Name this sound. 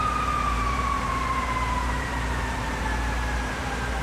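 siren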